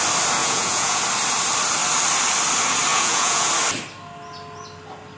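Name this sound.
hiss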